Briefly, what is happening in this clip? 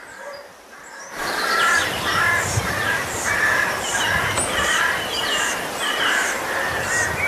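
Outdoor birdsong ambience: many birds chirping and twittering over a steady background hiss.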